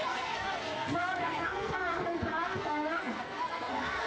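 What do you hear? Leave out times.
A crowd of children chattering and calling out, many voices overlapping with no single voice standing out.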